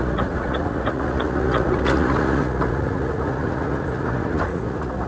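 Truck engine running steadily, heard from inside the cab, with the turn-signal relay ticking about three times a second. The ticking stops about one and a half seconds in.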